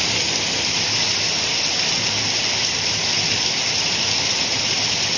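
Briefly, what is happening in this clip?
Torrential rain pouring down, a dense, steady hiss.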